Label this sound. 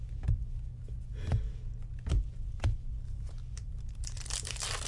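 card pack wrapper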